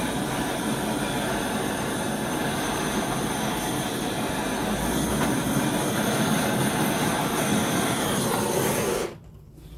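Handheld heat gun running, a steady blowing noise with a faint motor whine, played over wet acrylic pour paint; it cuts off suddenly about nine seconds in, and a single sharp click follows a second later.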